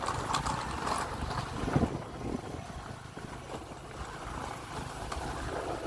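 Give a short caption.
Motorcycle horn giving short beeps.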